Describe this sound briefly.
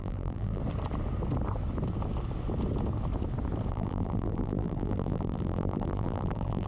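Wind buffeting the microphone of a handlebar-mounted action camera on a moving bicycle.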